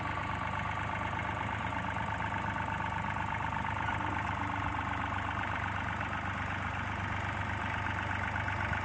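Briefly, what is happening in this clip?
Small red diesel farm tractor's engine running steadily at low revs as it drags a tined implement through cut grass.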